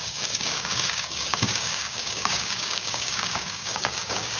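A hand in a disposable plastic glove kneading and mixing raw ground pork and shredded sweet potato in a plastic bowl: steady crinkling of the glove and squishing of the filling, with a few light clicks.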